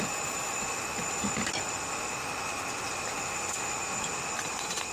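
Light clicks and taps of a spatula and brush working a chapati on a flat pan, with one sharper knock about two seconds in as a utensil is set down. A steady faint high whine runs underneath.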